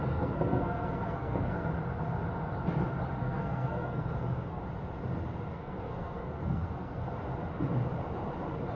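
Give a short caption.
Tokyo Metro 16000 series electric train running between stations.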